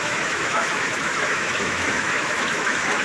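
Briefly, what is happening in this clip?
Heavy rain falling onto shallow floodwater, with water running across the ground: a steady, even hiss with no let-up.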